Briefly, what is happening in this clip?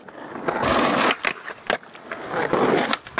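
Skateboard wheels rolling over rough asphalt, broken again and again by sharp pops, board clacks and landings, with the trucks grinding along a low ledge.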